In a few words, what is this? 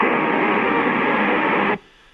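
radio static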